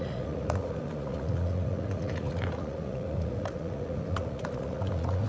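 A hand mixing a thick durian batter in a glass bowl: irregular small clicks and soft wet squelches, over a faint steady hum.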